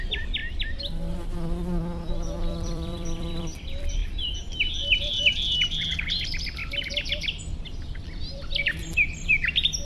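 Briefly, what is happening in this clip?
A flying insect buzzing, coming and going in several passes.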